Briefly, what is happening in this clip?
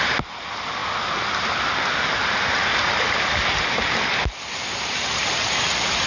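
Heavy rain pouring onto a fish pond, a steady hiss of water on the surface, with occasional splashes from fish feeding and thrashing at the surface.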